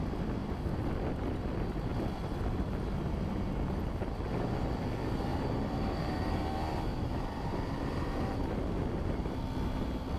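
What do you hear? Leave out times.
Motorcycle riding sound heard from the rider's camera.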